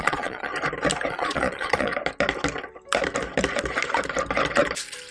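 Wire whisk beating egg yolks and sugar in a plastic mixing bowl: a fast, even scraping and clatter of the wires against the bowl. It pauses briefly about two and a half seconds in and stops about four and a half seconds in.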